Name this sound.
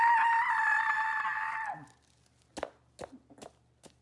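scream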